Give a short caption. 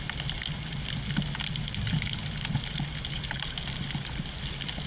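Underwater reef ambience heard through the camera.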